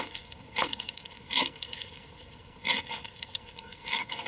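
Cleaver chopping garlic cloves on a thick round wooden chopping board: five sharp knocks at an uneven pace.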